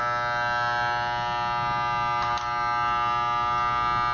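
Corded electric hair clippers running with a steady buzzing hum, with a brief click about two and a half seconds in.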